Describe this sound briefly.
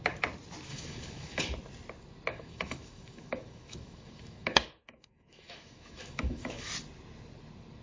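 Scattered light clicks, taps and rubbing of plastic as a new air filter is pressed and snapped into the filter housing of a Stihl MS250 chainsaw, a tight fit.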